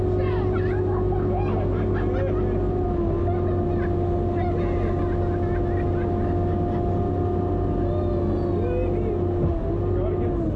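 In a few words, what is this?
ATV engine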